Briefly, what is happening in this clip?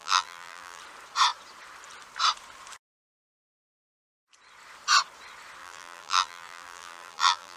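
Egyptian goose calling.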